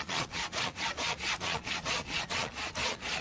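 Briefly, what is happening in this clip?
Corona 18-inch RazorTOOTH pruning saw cutting through a dead branch about 3 inches thick, with fast, even back-and-forth strokes and a rasp on each push and pull. The cut goes through easily.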